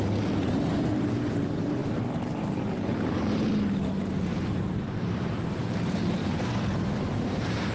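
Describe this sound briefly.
A steady procession of large cruiser and touring motorcycles riding past one after another, their engines running in a continuous loud rumble, with each bike's note rising and falling as it goes by.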